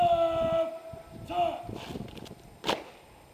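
Shouted, drawn-out drill words of command to a parade of RAF personnel, each call held long on one pitch. A single sharp crack comes near the end.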